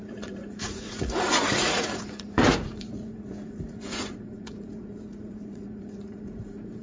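A spatula spreading frosting over bars in a foil pan: a scraping rustle, then one sharp clink just before two and a half seconds in and a lighter one a second and a half later, over a steady low hum.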